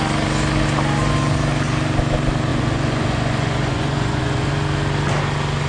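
Motor-driven machine running steadily, a constant-pitched hum over an even hiss.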